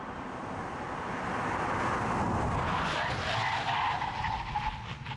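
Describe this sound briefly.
2020 Kia Seltos S with its 2.0-litre four-cylinder petrol engine and CVT auto driving past.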